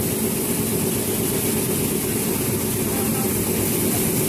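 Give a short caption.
Seed-cleaning machinery running steadily: a constant mechanical hum with an even hiss over it, unchanging throughout.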